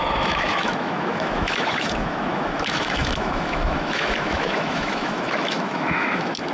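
Shallow river water running steadily, with repeated short, sharp splashes as a landing net holding a landlocked salmon is moved in the water.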